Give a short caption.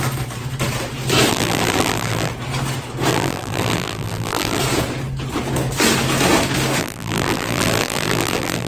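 Black plastic garbage bag rustling and crinkling in irregular bursts as it is handled and shaken open.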